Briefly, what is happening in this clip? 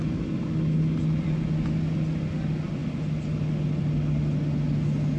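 Jet airliner's engines heard from inside the cabin while it taxis: a steady drone with a constant low hum.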